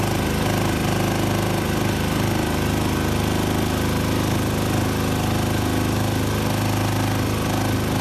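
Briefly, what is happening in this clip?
6.5 hp Predator single-cylinder four-stroke engine running at a steady throttle as it drives a small boat through shallow flooded marsh.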